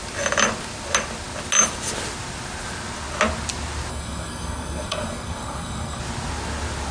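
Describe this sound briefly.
A few light metallic clicks and taps as a brass nut is handled against the threaded leadscrew of a lathe.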